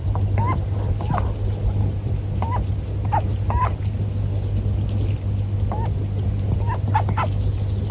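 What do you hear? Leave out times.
Indian runner ducks giving short, faint quacking calls.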